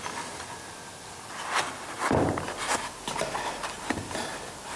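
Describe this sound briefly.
Foam packaging trays scraping and rubbing against the sides of a wooden box as they are handled and lifted out.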